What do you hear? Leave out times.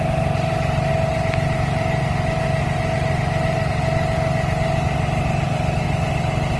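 Small engine driving a hose spray rig's pump, running steadily with a constant whine over a low hum.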